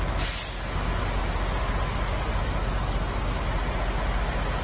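Steady low rumble of idling semi trucks, with a brief sharp hiss about half a second in.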